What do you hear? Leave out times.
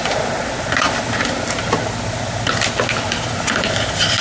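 Plastic back cover of a BLU R1 HD phone being pressed on by hand, its clips snapping into place in a string of irregular sharp clicks.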